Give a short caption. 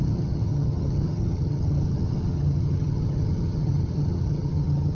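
Piper PA-28's piston engine and propeller droning steadily, heard inside the cabin with a hiss of airflow.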